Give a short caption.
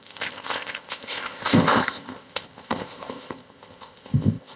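Fine-tip drawing pen scratching on paper in many quick, short hatching strokes.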